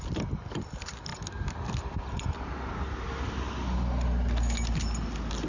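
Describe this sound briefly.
Car keys jangling and clicking in the hand while a key is worked in a car's door lock.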